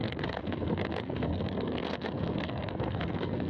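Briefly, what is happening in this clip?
Off-road bicycle rolling downhill on a dirt woodland trail: tyre noise with the bike rattling over bumps and wind buffeting the camera microphone.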